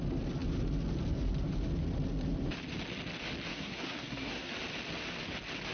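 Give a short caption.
Heavy rain hitting a car's windshield and body from inside the moving car.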